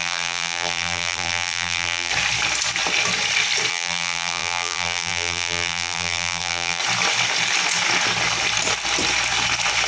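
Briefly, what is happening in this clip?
Chicken pieces deep-frying in an aluminium pot of hot oil, a steady sizzle and bubbling as the water cooks out of the meat. A low steady hum runs underneath.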